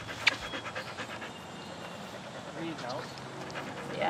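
An Australian cattle dog (red heeler) panting quickly with its mouth open, faint.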